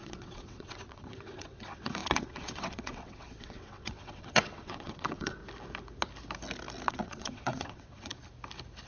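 Fingers handling a bundle of thin refrigerator-door wires and their rubber sheath: scattered soft clicks and rustles at irregular times.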